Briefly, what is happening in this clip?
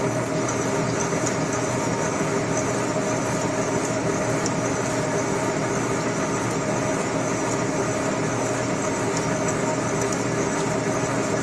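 Boring mill running steadily while its boring bar turns in the welded bore of a Cat 375 excavator H-link, the cutter shaving through built-up weld. The steady machine hum carries several fixed tones and does not change.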